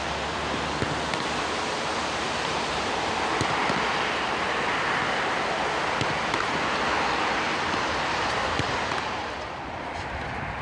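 Footballs being struck and caught in goalkeeper drills: sharp thuds of a boot on the ball and gloves on the ball, mostly in pairs about a third of a second apart, repeating every few seconds. Under them is a steady outdoor rushing noise.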